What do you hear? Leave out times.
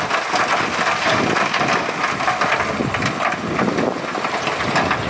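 Loose rock clattering and crunching as heavy earthmoving equipment moves it, a dense run of sharp cracks over machine noise.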